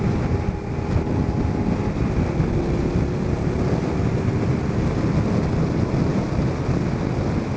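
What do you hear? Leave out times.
Steady wind rumble on a helmet-mounted microphone at road speed, over the even note of a motorcycle engine cruising.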